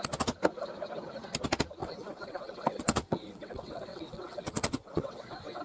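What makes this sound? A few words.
clicks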